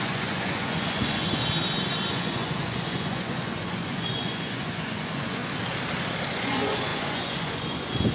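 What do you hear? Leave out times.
Busy street traffic below: motorcycles, cars and auto-rickshaws passing in a steady mixed hum and hiss.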